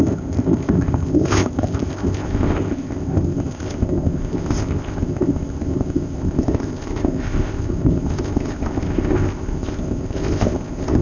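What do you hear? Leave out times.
Water splashing and lapping against the hull of a moving fishing kayak in choppy water, with wind rumbling on the microphone. The sound is a steady wash with many short splashes.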